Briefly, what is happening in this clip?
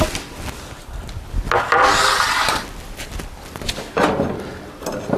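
Wooden bed-floor boards being worked loose and lifted out of a classic pickup's steel bed: a series of separate scrapes, knocks and metallic clinks as the wood shifts against the steel bed strips.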